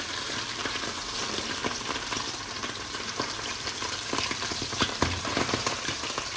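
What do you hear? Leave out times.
Whole fish frying in hot oil in a wok.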